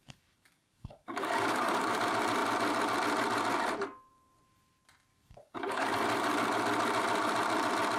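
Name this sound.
sewing machine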